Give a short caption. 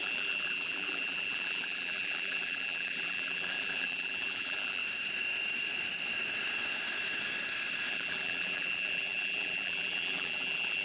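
F-15J Eagle fighter's jet engines running steadily on the ground: a loud, unchanging whine of several high tones over a rushing hiss.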